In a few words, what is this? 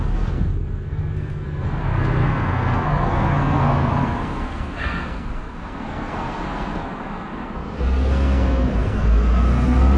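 road traffic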